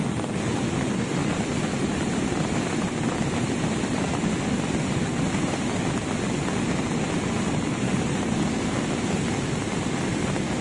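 Cold lahar flood from Mount Semeru: a torrent of muddy water and debris rushing down the river channel, making a steady, loud noise that does not let up.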